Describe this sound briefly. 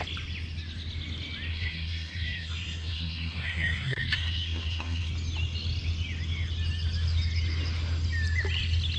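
Several songbirds singing and calling from riverside trees, a dense mix of short chirps and trills.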